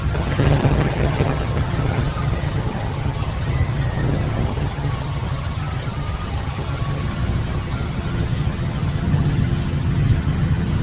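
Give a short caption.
Steady rain with thunder.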